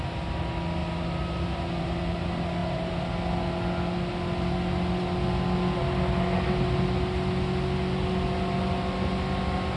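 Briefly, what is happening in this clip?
Seibu 4000 series electric train running, heard from inside the car: a steady rumble under a motor and gear whine that slowly rises in pitch as the train gains speed.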